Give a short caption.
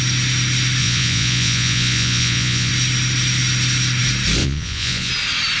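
Straight-piped, tuned and deleted 6.7 Cummins inline-six turbodiesel idling on a cold start.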